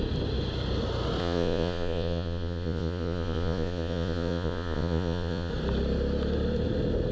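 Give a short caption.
Steady wind rush on the microphone of a riding Honda 125cc motorcycle, with its engine running underneath and the hiss of a rain-soaked road.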